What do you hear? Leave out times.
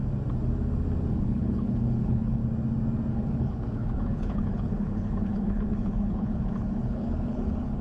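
Steady low drone of a car driving, heard from inside the cabin through a dashcam.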